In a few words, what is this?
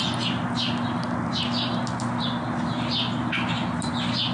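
house sparrow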